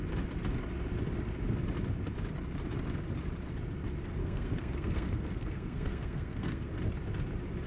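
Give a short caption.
Car driving across rough grassland, heard from inside the cabin: a steady low engine and tyre rumble with a constant hum and scattered small knocks and rattles.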